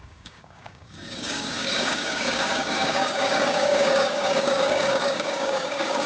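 Hand-cranked ice auger drilling into lake ice: its blades grind and scrape through the ice in a loud, continuous rasp. The rasp starts about a second in and stops abruptly near the end.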